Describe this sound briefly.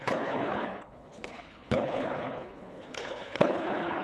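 Skateboards on smooth concrete: tails popping and boards landing with sharp clacks and thuds, over and over through a run of flip tricks, with wheels rolling between the impacts.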